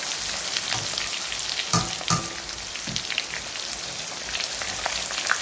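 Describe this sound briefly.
Steamed, masala-coated chicken pieces sizzling and crackling steadily in hot oil in a stainless steel kadai. A wire spider strainer clinks against the pan as the pieces are turned.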